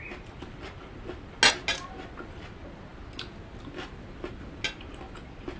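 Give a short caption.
Metal fork clinking and scraping on a ceramic plate of noodles.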